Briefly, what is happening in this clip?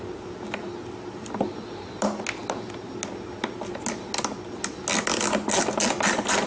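Socket ratchet clicking as a quarter-inch bolt is tightened down, among scattered small clicks and taps of metal parts and tools.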